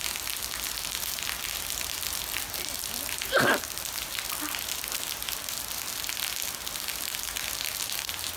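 Steady rain falling in a garden, a dense patter of drops, with one brief louder sound about three and a half seconds in.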